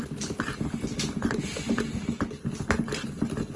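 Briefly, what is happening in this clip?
Small motor of a handmade toy front-loading washing machine running and turning its plastic cup drum, tumbling a small wet towel in the wash. A steady low hum with irregular clicks and knocks from the drum and load.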